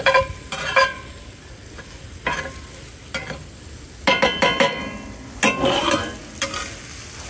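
Metal spatula scraping and clanking against a cast iron skillet while stirring peppers and onions frying in it over a charcoal grill, with a low sizzle underneath. A quick run of about five sharp ringing clanks comes a little past the middle, and a few more follow near the end.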